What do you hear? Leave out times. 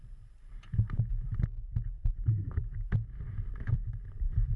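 Rustling and irregular knocks of a moving camera being handled, over a steady low rumble.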